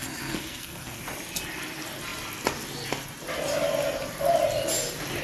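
A bird cooing, three low calls in a row in the second half, with two light clicks shortly before.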